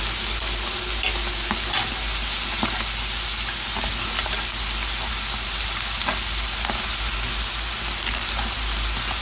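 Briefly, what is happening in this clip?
Shrimp toast (menbosha) deep-frying in a pan of oil.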